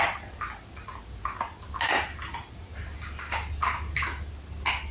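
Dog gnawing and nibbling on a bone: irregular short clicks and scrapes of teeth on bone, a few a second, the loudest about two seconds in.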